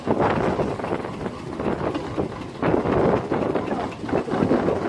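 Wind buffeting the microphone in uneven gusts, a rushing noise that surges louder about a third of a second in and again near three seconds.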